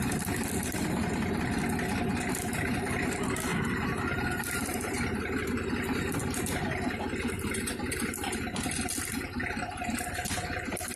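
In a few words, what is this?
seed drill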